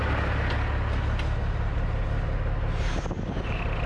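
CAT C15 diesel engine of a 2006 Peterbilt 379 semi idling steadily, with a short burst of noise about three seconds in.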